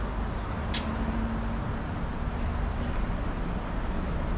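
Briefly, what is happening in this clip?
City road traffic: cars and vans passing at steady speed on a wide street.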